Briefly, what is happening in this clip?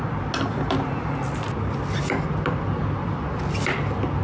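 Ceramic knife slicing a zucchini on a bamboo cutting board.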